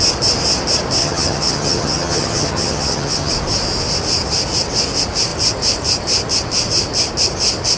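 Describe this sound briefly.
Insects, cricket-like, chirping steadily.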